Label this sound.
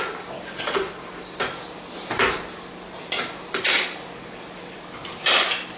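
knife chopping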